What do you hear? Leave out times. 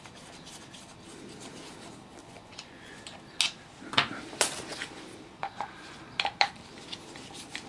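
Scattered light clicks and scrapes of a Torx screwdriver working screws out of a plastic washing machine drain pump housing, with small taps as the loose screws and tools are put down on a wooden bench.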